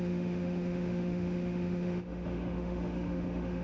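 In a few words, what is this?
boring machine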